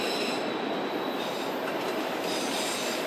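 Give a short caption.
Freight train rolling past: a steady rumble of wheels on rail.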